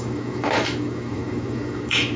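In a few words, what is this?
chewing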